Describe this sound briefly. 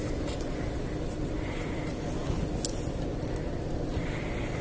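Clicks and a short clatter from the housing and small parts of a Vitek VT-1201 iron being handled during disassembly.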